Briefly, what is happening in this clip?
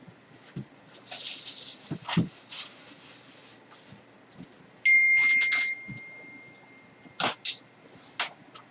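Plastic shrink wrap being crinkled and torn off a cardboard box.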